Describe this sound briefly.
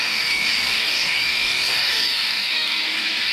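Delta 10-inch bench saw's motor starting suddenly with a loud whine and running at speed while a board is ripped through the blade, the pitch wavering under the cut.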